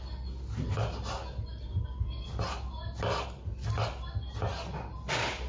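Kitchen knife cutting through a tomato and knocking on a wooden chopping board: several separate sharp knocks at irregular intervals, about a second apart.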